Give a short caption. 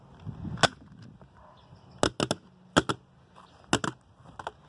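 Two airsoft pistols firing at close range: about a dozen sharp snaps at irregular intervals, several coming in quick pairs.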